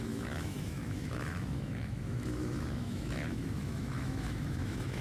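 Motocross dirt bikes' engines running as they race around the track, a steady low rumble.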